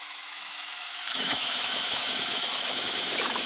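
Braun electric hand mixer running with its beaters in a bowl of butter, sweetener and egg batter, whipping it fluffy. About a second in it gets louder, with a higher whine.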